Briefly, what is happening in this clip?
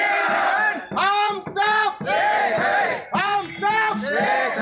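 A crowd of marchers chanting loudly in unison.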